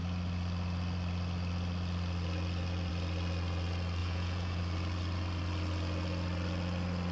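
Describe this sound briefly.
Large farm diesel engine running under steady load.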